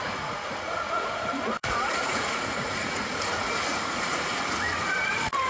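Lazy-river water rushing and splashing, with faint voices and shouts over it; the sound breaks off abruptly twice, about one and a half seconds in and near the end.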